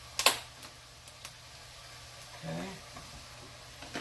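Kitchen handling noise while burgers are assembled: one sharp clatter about half a second in, a few lighter clicks after it and another near the end, over a faint steady low hum. A brief low vocal sound comes near the middle.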